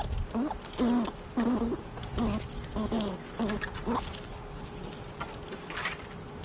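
Short, low, pitched animal calls repeated about twice a second, stopping a little past the middle, followed by a brief rustle near the end.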